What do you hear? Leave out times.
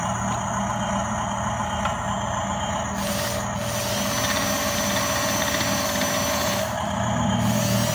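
Electric motors and plastic gearing of a toy remote-control bulldozer whirring as it is driven.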